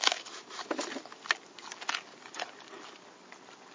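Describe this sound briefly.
An American Pit Bull Terrier chewing a raw turkey neck.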